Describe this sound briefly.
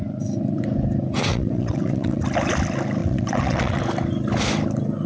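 A boat's motor running steadily at a constant pitch, with a few short noises over it.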